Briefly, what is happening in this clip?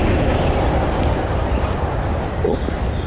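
A car driving past on the adjacent road.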